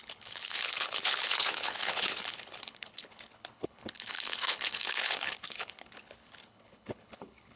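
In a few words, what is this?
card pack wrapper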